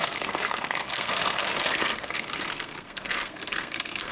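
Plastic zip-lock freezer bag crinkling and crackling irregularly as it is squeezed and scraped with a spatula to push the mash out.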